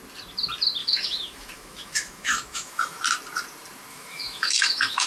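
Small birds chirping in short high notes, with crisp clicks and crackles from green peppers being split open and deseeded by hand into a clay bowl, the crackling densest near the end.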